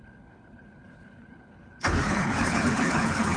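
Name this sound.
starter motor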